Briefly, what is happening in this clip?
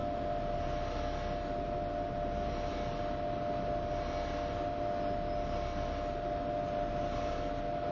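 London Underground 1992 Stock Central Line train running along the track, heard from inside the car.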